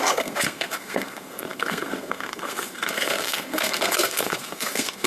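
Rustling, crinkling and small clicks of packaging being handled as a plastic iPhone bumper case is pulled out of its box. The handling grows busier and louder in the second half.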